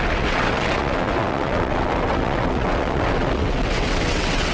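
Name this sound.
wind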